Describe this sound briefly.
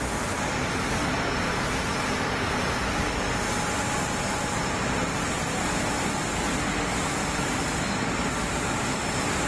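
A row of textile waste recycling (cotton-opening) machines running, driven by electric motors. They make a steady, loud mechanical drone with a few steady hum tones through it.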